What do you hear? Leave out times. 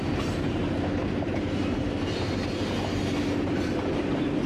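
Freight train cars, boxcars and covered hoppers, rolling past steadily on steel wheels, with a faint high wheel squeal coming and going now and then.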